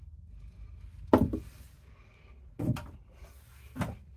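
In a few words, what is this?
knocks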